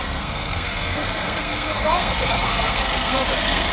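A vehicle engine idling with a steady low rumble, under the scattered voices of people talking.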